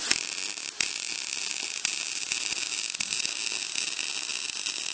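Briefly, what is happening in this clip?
MIG welding arc on thin sheet steel, fed with 0.030 in. ER70S6 wire from an HTP MIG 200i: a steady, dense crackle as the bead is laid.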